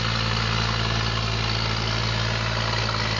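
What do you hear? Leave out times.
Zetor 5245 tractor's diesel engine running steadily under load as it pulls a loaded trailer up a muddy slope.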